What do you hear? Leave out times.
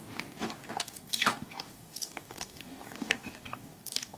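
Giant meringue cookie being nibbled close to the microphone.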